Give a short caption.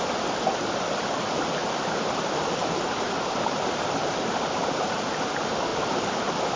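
Steady rush of a waterfall and stream, an even unbroken noise with no changes.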